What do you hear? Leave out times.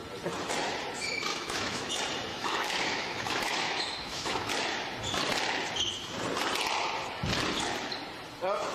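Squash rallies: repeated sharp hits as the ball is struck by racquets and rebounds off the walls of a glass-backed court.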